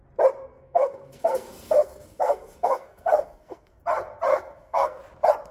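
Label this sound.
dog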